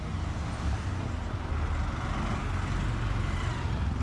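A motor vehicle's engine running close by, a low rumble that gets louder.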